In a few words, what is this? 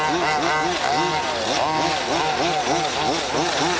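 RC car engine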